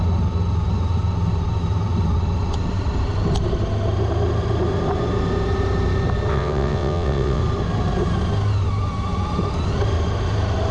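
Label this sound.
motorcycle engine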